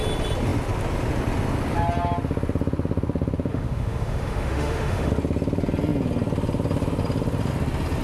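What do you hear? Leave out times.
Single-cylinder Hero XPulse 200 motorcycle engine running steadily at riding speed, with wind rushing over the helmet microphone.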